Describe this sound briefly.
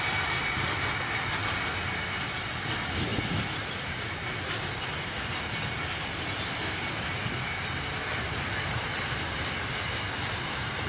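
Container freight train wagons rolling past, their steel wheels clicking steadily over the rail joints.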